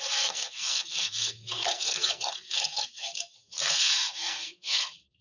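Two motorcycle timing chains scraping and rattling inside a rusty motorcycle petrol tank as the tank is shaken back and forth to scour the rust off its inner walls. The strokes come unevenly, about two a second, and stop about four and a half seconds in.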